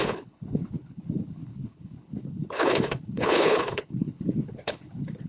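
Cloth rustling in three short bursts as the blouse fabric is handled and smoothed under a sewing machine's presser foot, with one sharp click about four and a half seconds in.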